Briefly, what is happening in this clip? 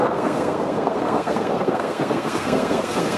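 A fire truck's diesel engine running steadily at the fireground, a low hum.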